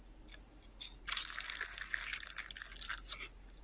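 Crunching of a bite of a Doritos Dinamita Tangy Fiery Lime rolled tortilla chip: a dense, crisp crackle that starts suddenly about a second in and lasts about two seconds.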